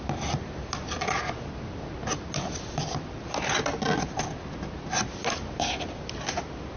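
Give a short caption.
Hands handling a stiff cardboard lift-the-flap board book, with several sharp clicks from the card flaps and pages and bouts of scratchy rubbing in between.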